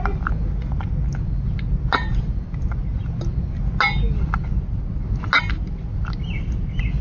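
Sharp clinks against a stainless steel bowl as a hand works slices of taro into thick batter. Three louder clinks come about a second and a half apart, with lighter taps between them.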